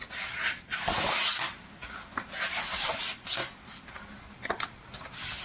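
A page of a large hardbound art book turned by hand: a soft paper swish about a second in, a few sharp paper snaps, then faint rubbing of fingers on the paper.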